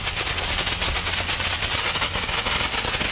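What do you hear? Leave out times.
Three strobe fireworks burning together: a hissing flare as they light.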